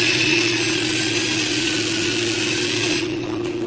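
Sky Rover Aero Spin toy helicopter in flight, its tiny electric motor and rotors giving a steady high-pitched whir. The whir cuts off a little after three seconds in as the toy comes down.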